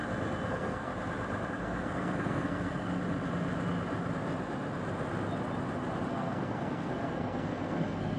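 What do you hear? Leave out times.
Vintage heavy dump truck engine running steadily.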